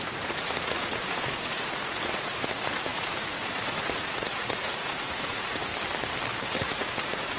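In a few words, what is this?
rain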